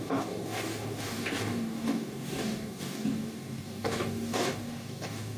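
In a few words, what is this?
household objects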